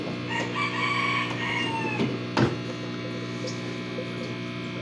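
Steady electrical hum, with a bird calling once in the background for about two seconds near the start, and a single sharp click about two and a half seconds in.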